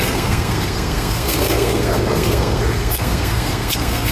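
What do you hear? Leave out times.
Fingernails scratching through short, tightly coiled hair on a dry, dandruff-flaking scalp: a faint, uneven rasping with a few sharp crackles, over a low steady hum.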